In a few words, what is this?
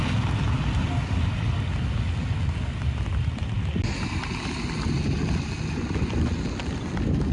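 streetcar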